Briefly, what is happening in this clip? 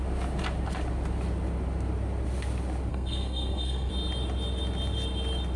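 A sheet of paper being handled and folded into a triangle on a desk mat, with scattered short crinkles and crease sounds, over a steady low hum.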